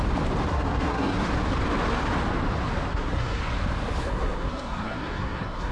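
Wind buffeting the microphone, with a low fluttering rumble, and a broad rushing swell that builds to a peak about two seconds in and then fades.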